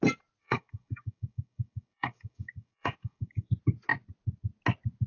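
Knife rough-chopping garlic on a cutting board: a rapid, steady run of chopping strokes, about six a second, with a sharper, louder knock every second or so.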